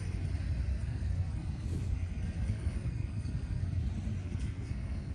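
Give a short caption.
Double-stack intermodal container train rolling past.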